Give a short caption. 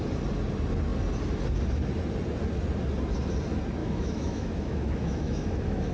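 Interior of a KAMAZ-6282 electric bus on the move: steady low road rumble and tyre hiss on a wet road.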